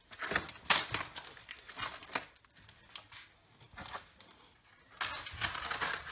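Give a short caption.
Cardboard and brown packing tape being ripped and peeled off a long wrapped parcel by hand: irregular tearing and crinkling in bursts, with short quiet pauses between.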